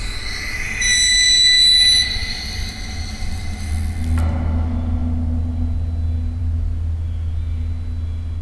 Sound effects > Other
Bowing metal stairs with cello bow 3
Bowing the metal part of the staircase in our apartment building. It's very resonant and creepy.